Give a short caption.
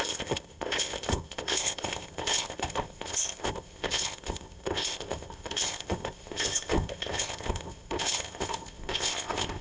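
Hand ratchet clicking in a steady, quick run of sharp clicks as it backs out a seat belt's upper anchor bolt.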